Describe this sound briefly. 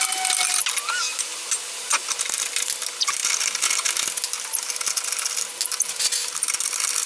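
Irregular metallic clicks and clinks of a wrench and wheel bolts being undone on a BMW E46 wheel hub.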